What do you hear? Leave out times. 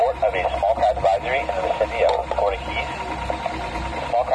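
Marine VHF radio speaker.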